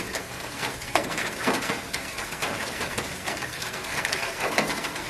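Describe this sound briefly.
Rain on a tin roof: a steady hiss of rainfall with irregular louder drops knocking on the metal.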